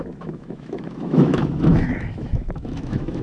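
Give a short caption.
A plastic kayak is shifted by hand on rough dirt ground, with the hull scraping and knocking.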